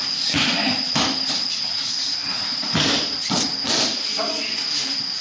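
Aikido partners training on tatami mats: a series of irregular thuds and slaps from falls, stamping feet and grabs, with the rustle of cotton training uniforms.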